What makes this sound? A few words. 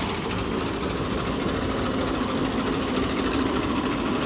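tractor engine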